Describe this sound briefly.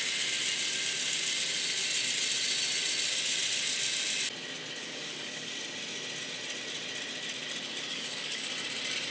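N-scale model train locomotives running on the layout track: a steady mechanical whir of motors, gears and wheels with a fast fine clicking and a slowly gliding high whine. It grows louder as the train comes closer.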